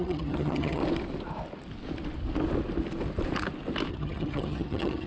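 Mountain bike rolling down a rough dirt trail: tyres on dirt and dry leaves, with frequent short knocks and rattles of the bike over bumps and wind noise on the microphone.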